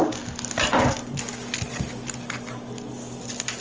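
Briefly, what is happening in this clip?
Chinese cleaver knocking on a plastic cutting board while onions are trimmed, halved and cut, with irregular chops.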